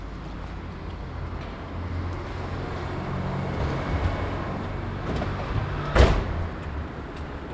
Ascolto il tuo cuore, città. I listen to yout heart, city. Several chapters **SCROLL DOWN FOR ALL RECORDINGS** - Shopping afternoon in the time of COVID19 Soundwalk
"Shopping afternoon in the time of COVID19" Soundwalk
Chapter XIX of Ascolto il tuo cuore, città. I listen to yout heart, city. Chapter XIX
Monday March 23 2020. Short walk and shopping in the supermarket at Piazza Madama Cristina, district of San Salvario, Turin thirteen after emergency disposition due to the epidemic of COVID19.
Start at 3:10 p.m., end at h. 3:48 p.m. duration of recording 38’00”''
The entire path is associated with a synchronized GPS track recorded in the (kml, gpx, kmz) files downloadable here:
Piemonte, Italia, 23 March 2020, 03:10